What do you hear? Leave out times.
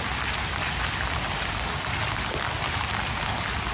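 Steady rain falling in a city street, with scattered sharper raindrop ticks over a low, steady rumble.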